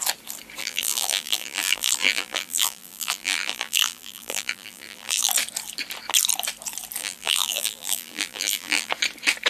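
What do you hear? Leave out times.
Close-miked biting and chewing of a chocolate-glazed donut with a crunchy topping.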